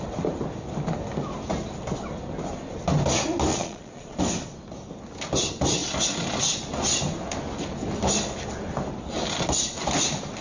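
Gloved punches landing during boxing sparring: irregular sharp smacks, often two or three in quick succession, with hissing bursts alongside them.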